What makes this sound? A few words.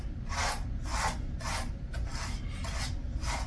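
dog brushing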